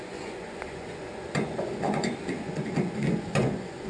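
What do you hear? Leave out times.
Metal shower handle handled against the brass cartridge stem of a shower valve.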